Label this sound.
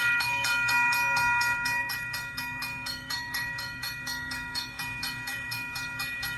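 crossing bell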